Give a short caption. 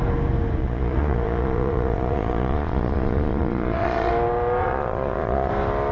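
Motorcycle engine heard from on board while riding, its pitch climbing slowly as it accelerates and dropping back at gear changes a few times, over a steady low wind rumble on the microphone.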